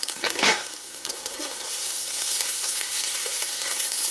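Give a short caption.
Shrimp fried rice sizzling in a nonstick wok while a spatula stirs and tosses it, with scattered scrapes and knocks of the spatula against the pan.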